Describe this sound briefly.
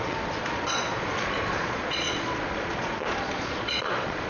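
A capybara chewing dried corn kernels.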